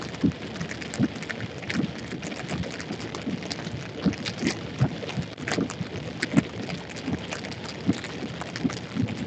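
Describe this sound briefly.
Raindrops tapping irregularly on a car's windshield and roof over a steady background rush, heard from inside the car during a thunderstorm.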